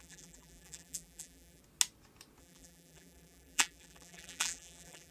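Scattered clicks and taps from a small plastic camcorder being handled, with two sharper clicks about two seconds and four seconds in and a short run of softer clicks just after.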